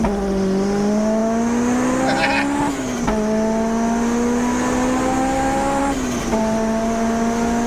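Supercharged Honda S2000 four-cylinder, breathing through a Skunk2 header, test pipe and Mugen exhaust, pulling hard through the gears. The engine note climbs and drops at each of three upshifts, then eases off near the end. A faint high supercharger whine rises and falls with the revs over the wind noise of the open cockpit.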